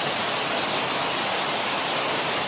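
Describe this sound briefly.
Small waterfall cascading over rocks in a mountain stream: a steady, even rush of falling water.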